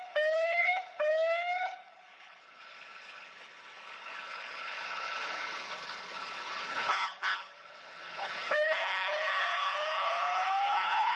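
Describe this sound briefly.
Fire truck's siren and air horn as the MAN TGM turntable ladder truck drives past.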